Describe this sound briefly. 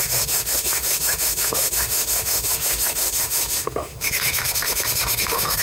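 Hand-drill friction fire.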